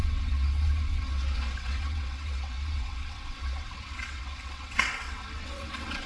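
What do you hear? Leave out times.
Film soundtrack played loud through a home theater system of electrostatic speakers and subwoofers.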